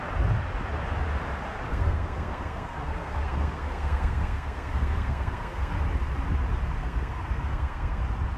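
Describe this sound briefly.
Wind buffeting the microphone from a moving car, over steady road and tyre noise.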